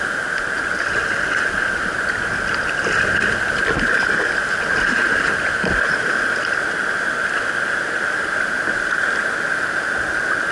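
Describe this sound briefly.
Moving river water washing around a kayak's hull.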